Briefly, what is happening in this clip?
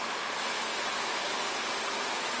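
Woodworking roller power feeder running unloaded: its electric motor and gear drive turn the rubber feed rollers with a steady, even noise.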